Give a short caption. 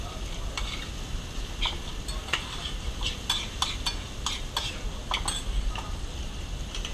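A utensil stirring and tapping in a metal pan: scattered, irregular clinks and scrapes over a steady background hiss.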